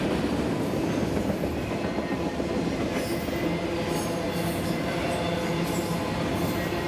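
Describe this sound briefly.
Steel wheels of autorack freight cars rolling past on the rail with a steady rumble, cut by brief high-pitched wheel squeals off and on.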